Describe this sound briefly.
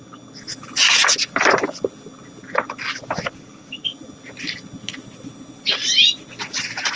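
Pages of an old, well-worn paperback book being turned and handled, the paper rustling and flapping in short irregular bursts, with a few short high chirps from small cage birds in the room.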